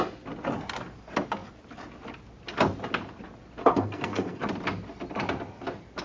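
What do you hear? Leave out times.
Metal tools clicking and knocking.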